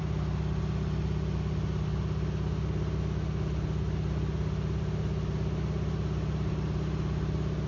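DHC-2 Beaver floatplane's engine and propeller running at a steady cruise drone, heard from inside the cabin.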